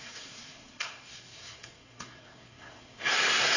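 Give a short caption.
Corded power tools working a thick pine countertop: a jigsaw cutting a notch.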